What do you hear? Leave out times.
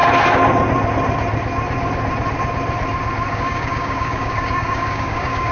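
Mini combine harvester's engine running steadily.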